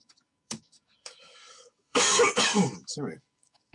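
A man coughs and clears his throat about two seconds in, the loudest sound here. Before it come two short sharp clicks of hard plastic card holders knocking together as they are handled.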